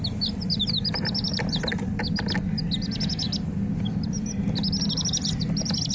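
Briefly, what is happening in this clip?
Baby chicken chicks peeping: clusters of rapid, high-pitched chirps that come and go, with two quieter spells, over a steady low hum.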